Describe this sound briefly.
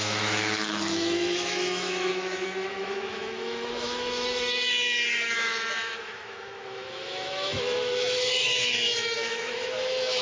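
Racing motorcycle engines at high revs as bikes pass through corners, the pitch climbing and dropping several times with each gear change and throttle roll-off, swelling loudest as each bike nears and fading between.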